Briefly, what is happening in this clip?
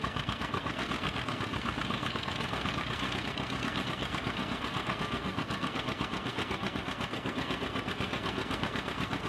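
Vintage John Deere two-cylinder tractor engines pulling plows, their exhaust popping in a rapid, even beat.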